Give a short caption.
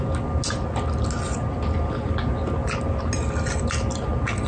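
A person chewing food with the mouth close to the microphone: soft, irregular mouth clicks and crunches, quiet, over a faint steady hum.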